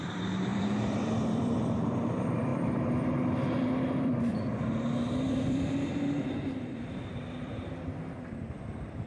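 Semi-truck with a flatbed trailer driving through a tight turn and pulling away: the diesel engine runs with a low drone that slowly rises in pitch, over tyre and road noise.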